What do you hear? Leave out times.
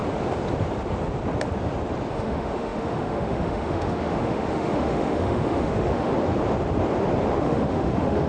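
Steady sea surf washing.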